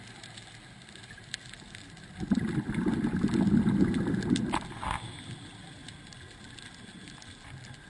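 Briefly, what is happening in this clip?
Scuba diver breathing through a regulator underwater.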